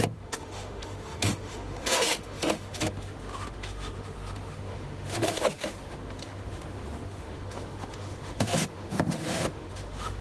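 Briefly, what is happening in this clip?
Built-up freezer frost being scraped off the inside of a freezer compartment.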